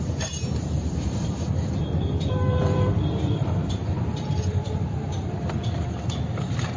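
Air compressor running with a steady low rumble. A short horn-like tone comes about two and a half seconds in, and faint clicks come from tyre-repair tools.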